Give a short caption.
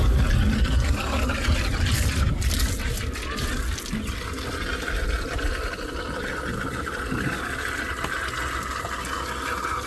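Garden hose running water into a cinder-block basin, a steady pouring and splashing.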